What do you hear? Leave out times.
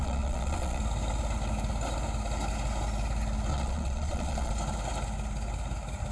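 Farm tractor engine running steadily while pulling a tine cultivator through the soil.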